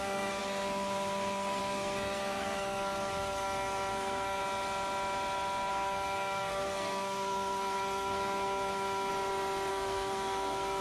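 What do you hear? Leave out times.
Large-scale Vario Schweizer 300 radio-controlled model helicopter running with its rotors spinning: a loud, steady engine-and-rotor whine.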